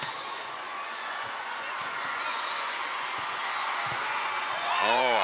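Crowd murmur in a large sports hall during indoor volleyball play, fading in at the start, with a few sharp knocks of ball contact. Near the end come two short rising-and-falling squeaky cries.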